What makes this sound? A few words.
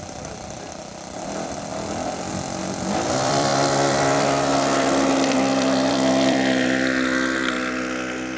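model airplane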